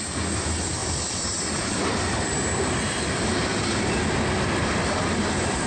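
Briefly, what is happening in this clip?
Loaded coal train's cars rolling past on curved track: a steady rumble of wheels on rail, with high-pitched wheel flange squeal running continuously over it.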